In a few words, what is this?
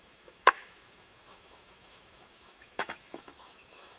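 gunshot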